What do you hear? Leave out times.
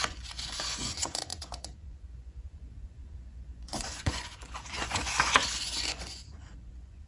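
Picture-book pages being turned and pressed flat by hand: paper rustling and sliding in four bouts, with a few sharp crackles of the page.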